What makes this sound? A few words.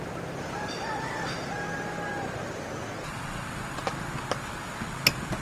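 rooster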